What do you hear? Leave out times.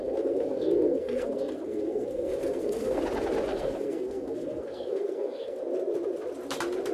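Several domestic roller pigeons cooing at once, an unbroken overlapping chorus of low coos, with a few faint short knocks.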